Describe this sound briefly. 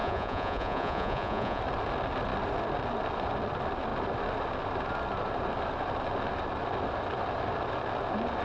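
Steady rushing noise from inside a car in a torrential downpour: heavy rain on the windshield and body, with the engine running underneath.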